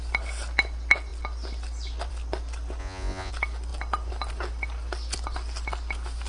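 Wooden spoon scraping and tapping against a ceramic plate as fried rice is scooped up, in many irregular clicks mixed with eating sounds, over a steady low hum.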